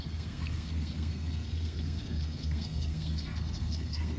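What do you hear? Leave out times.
Rice combine harvester's engine running with a steady low drone, heard across the paddy field, while many birds chirp in quick, short, high calls over it.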